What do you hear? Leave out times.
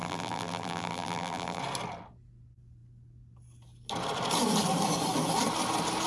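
Westcott iPoint Evolution Axis electric pencil sharpener's motor running in bursts.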